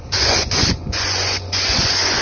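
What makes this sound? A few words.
spray paint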